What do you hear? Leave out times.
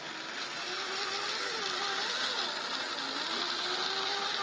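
Model railway trains running on the track: a steady rumble of wheels on rail with a motor whine that wavers up and down in pitch.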